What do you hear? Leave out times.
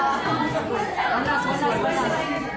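Lively chatter of many students talking over each other in a classroom.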